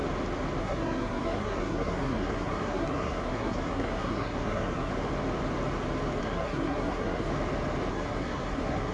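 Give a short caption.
Two electric bathroom fan heaters running together, a steady whirring rush with a low motor hum, mixed with the even hiss of falling rain.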